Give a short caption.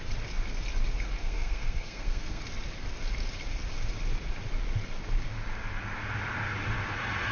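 Wind rumbling on the microphone and the fat tyres of a Salsa Mukluk fat bike rolling on a wet tarmac path.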